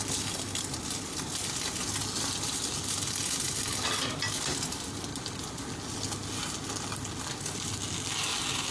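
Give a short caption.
Beaten egg sizzling in a hot square iron tamagoyaki pan as a rolled Japanese omelette cooks.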